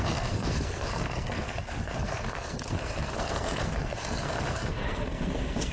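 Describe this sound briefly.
Mountain bike rolling over rocky singletrack covered in dry leaves, its tyres crunching through the leaves and clattering over rocks, and the bike rattling over the bumps.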